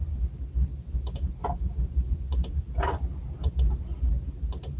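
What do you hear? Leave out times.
Computer mouse button clicking, single clicks at uneven intervals over a faint low hum.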